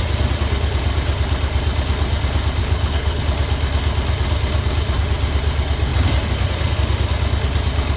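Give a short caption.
Harley-Davidson Road King's air-cooled 45-degree V-twin idling with a steady, even pulse.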